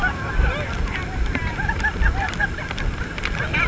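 A flock of birds calling: many short, arching calls overlapping one another, faint, over a low rumble.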